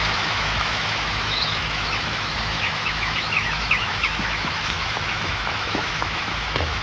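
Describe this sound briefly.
Steady rushing noise of flowing river water.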